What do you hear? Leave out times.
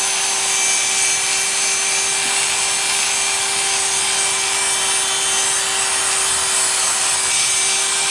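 Heavy-duty detachable-blade hair clipper (Oster) running with a steady hum, its number 1½ blade cutting hair against the grain up the back of the head.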